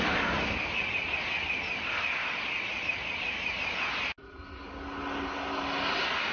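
High-speed train passing close at speed, a loud steady rush of wheels and air. It cuts off abruptly about four seconds in. Another high-speed train is then heard approaching, growing louder, with a steady hum.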